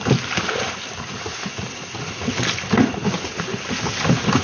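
Men pushing a heavily loaded hand-drawn cargo wagon along a dirt track: irregular scuffing footsteps and knocks and rattles from the wagon, with one sharp thump about three seconds in.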